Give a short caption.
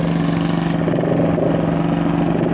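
Quad engines running on a dirt trail.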